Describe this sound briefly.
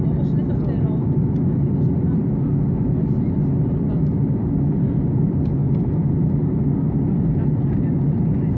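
Steady cabin noise of a Ryanair Boeing 737 airliner in descent: the jet engines and the rush of air past the fuselage, heard from a window seat as an even, low rush.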